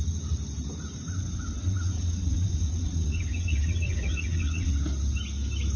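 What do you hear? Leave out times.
Outdoor yard ambience with birds chirping on and off over a low steady rumble.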